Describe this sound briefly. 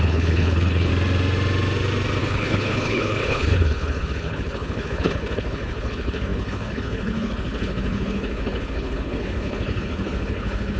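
Kawasaki Ninja 300 parallel-twin engine running at low speed as the bike rolls up to a fuel pump.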